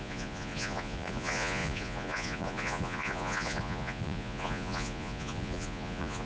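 A small terrier chewing a piece of cheese just taken from the hand: faint clicks and smacks of its jaws, most of them between about one and four seconds in.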